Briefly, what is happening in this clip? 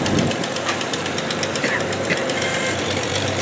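Farmall tractor engine running slowly with a fast, even beat as the tractor backs down off a trailer.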